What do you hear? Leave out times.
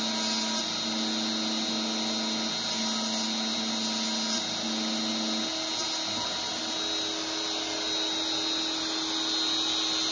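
DeWalt compact router, mounted as the spindle of a Shapeoko CNC machine, running steadily as its small bit mills a truss rod channel into a wooden guitar neck blank.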